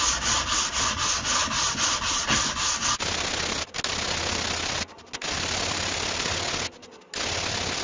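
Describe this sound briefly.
Hand sanding a wooden block with a sanding block.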